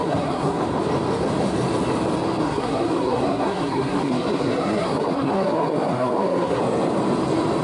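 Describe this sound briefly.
A freight train's tank cars and boxcars rolling past, steel wheels on the rails in a steady rumble.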